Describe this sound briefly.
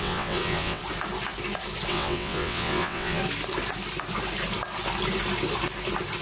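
White plastic scoop stirring and scraping a soft carp-bait dough round a stainless steel bowl, over a steady rushing noise.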